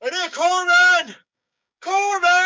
Speech > Solo speech
Soldier Corpsman
Soldier Yelling for a Medic
Battle, Scream, War, Medic, Combat